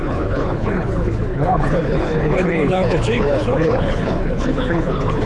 market, Oprtalj, Croatia - small talks
sunday, antique market, slowly walking around, voices - small talks, bargaining, car, vinyl plate
9 September 2012, 12:13